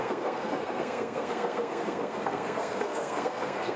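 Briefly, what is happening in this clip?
Toyohashi Railway 1800-series electric train running between stations, heard from on board.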